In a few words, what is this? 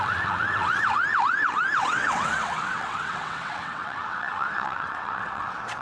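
siren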